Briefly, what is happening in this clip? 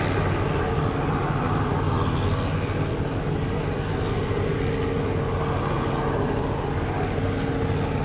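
Robinson R44 II helicopter running with its rotor turning: a steady drone from its Lycoming six-cylinder piston engine and rotor.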